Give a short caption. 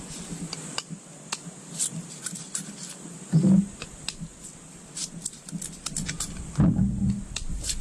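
A knife whittling a length of bamboo: irregular scraping and clicking strokes as the blade shaves the cane.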